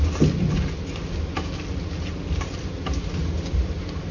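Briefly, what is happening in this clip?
Chana dal paste being mixed by hand in a stainless steel bowl.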